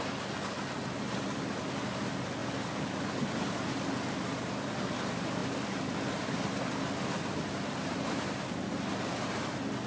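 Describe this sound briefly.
Steady rushing and churning of a wakesurf boat's breaking wake, over the low, even hum of the boat's engine running under way, with wind buffeting the microphone.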